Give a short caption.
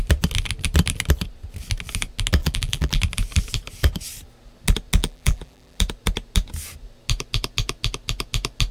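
Typing on a GMK67 mechanical keyboard with Gateron Yellow Pro linear switches and NuPhy Halo KOP-profile PBT keycaps.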